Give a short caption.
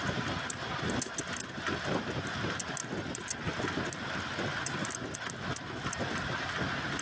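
Steady running noise of a vehicle driving across the Jamuna Bridge, heard from on board: engine and rolling noise with many quick, irregular rattles and clicks.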